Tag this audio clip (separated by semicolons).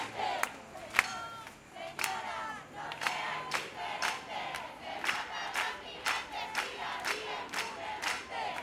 strike; women; street